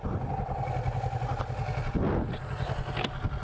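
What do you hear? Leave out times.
Motorcycle engine idling with a steady, fast, even pulse.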